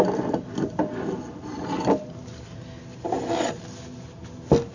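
Paper towel rubbed over a glass jar in short scraping strokes, with a few knocks of the jar on a wooden table, the sharpest one near the end.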